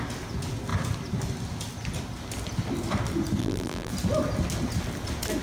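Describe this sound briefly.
Hoofbeats of a ridden horse trotting on the sand footing of an indoor arena.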